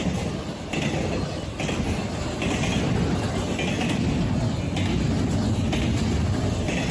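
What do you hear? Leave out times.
A CSX intermodal freight train's well cars loaded with containers passing at speed: a steady rumble of steel wheels on rail with a regular clickety-clack as the wheelsets cross rail joints.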